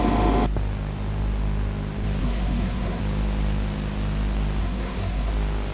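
Steady low electrical hum with hiss on the soundtrack of an old analogue video recording. A noisier background sound with a steady high tone cuts off suddenly about half a second in, leaving only the hum and hiss.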